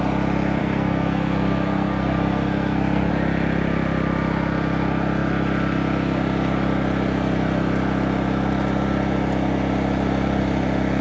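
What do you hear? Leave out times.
MaXpeedingRods MXR4500i petrol generator engine running steadily.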